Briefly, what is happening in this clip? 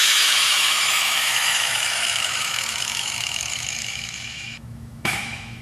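Angle grinder cutting through the sheet metal of a car's engine bay.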